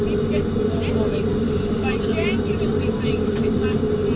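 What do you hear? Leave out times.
Saab 340B's General Electric CT7 turboprop engines running steadily on the ground after startup, heard from inside the cabin as a loud, even droning hum.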